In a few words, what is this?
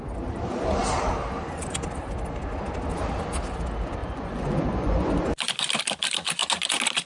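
clicking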